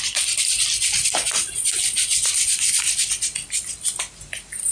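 A small fidget toy worked close to the microphone, giving a faint, rapid, irregular run of scratchy clicks: a really weird sound.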